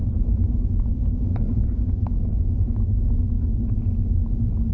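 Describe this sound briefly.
Steady low engine and road rumble heard inside a car's cabin as it drives along an unpaved track.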